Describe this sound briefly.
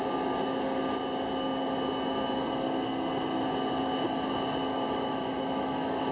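The rear-mounted GE CF34 turbofan engines of a Bombardier CRJ900 at high takeoff and climb power, heard in the cabin from a window seat beside the engine.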